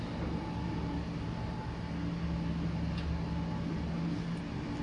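Steady machinery hum at one constant pitch over a low rumble, with a faint click about two and a half seconds in.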